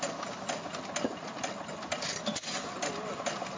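Antique single-cylinder stationary gas engine with twin flywheels running, firing in sharp pops at uneven intervals, belted to a buzz saw that is not cutting.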